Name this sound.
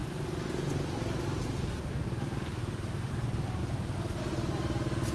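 engine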